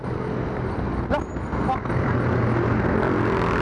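Road traffic heard from a moving bicycle: a truck's engine running close by, a steady hum that grows louder and holds about halfway through.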